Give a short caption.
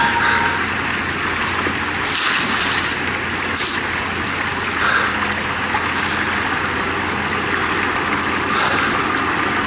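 Steady rushing of a flowing stream.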